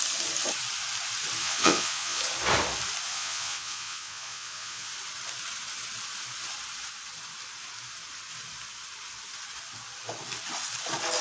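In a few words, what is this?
frying onions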